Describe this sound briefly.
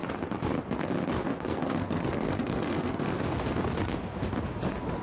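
A rapid salvo of aerial firework shells bursting over the sea: many sharp bangs and crackles in quick, overlapping succession.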